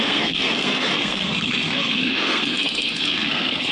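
Crickets chirping in a steady, pulsing high trill.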